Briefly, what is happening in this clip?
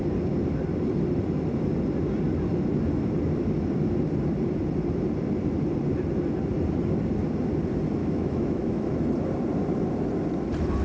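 Cabin noise of a jet airliner landing.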